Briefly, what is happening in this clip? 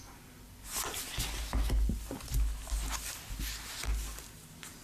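Tarot cards being handled and laid out on a table: irregular light taps and knocks, some with a dull thump.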